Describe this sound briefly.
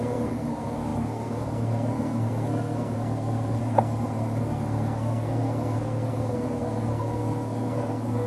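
Fishing boat's motor running steadily at trolling speed, an even drone.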